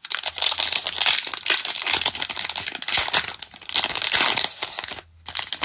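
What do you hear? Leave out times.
Foil wrapper of a Pokémon trading card booster pack being torn open and crinkled in the hands.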